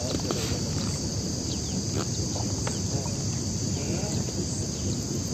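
A steady, high-pitched insect chorus, with a few faint ticks.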